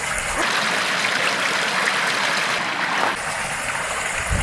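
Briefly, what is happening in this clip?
Water pouring and rushing from a spillway into a trout-farm raceway, a steady splashing flow.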